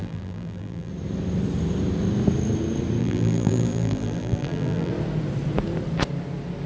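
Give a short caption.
Vehicle engine and road noise heard from inside the vehicle as it drives.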